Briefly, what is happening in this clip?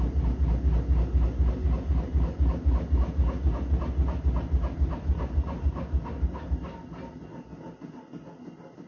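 Whirlpool FreshCare+ front-loading washing machine with its drum turning: the motor whine slowly falls in pitch over a steady rhythmic thumping. The thumping grows louder.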